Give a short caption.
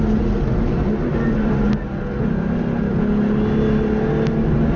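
Race car engine heard from inside the car at full race pace. It revs up through the gears, its pitch climbing and dropping back at each shift.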